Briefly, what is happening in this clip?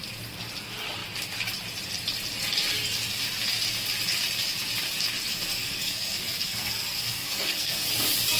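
Sliced onions sizzling as they fry in hot oil in a steel wok.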